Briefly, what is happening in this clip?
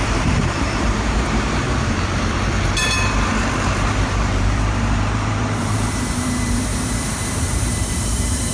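Vossloh Citylink Class 399 tram-train moving off from a street stop and running past, with two short beeping signals early on and a high squeal from the wheels on the curved street track later.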